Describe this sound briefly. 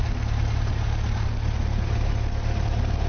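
Single-engine light airplane's piston engine running at idle with the propeller turning, heard inside the cabin as a steady low drone, with a faint steady whine above it.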